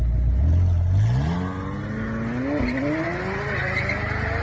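A McLaren supercar's twin-turbo V8 accelerating hard. The engine note climbs steadily in pitch from about a second in, with a brief dip about three seconds in.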